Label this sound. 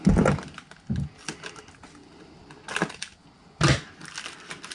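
packing tape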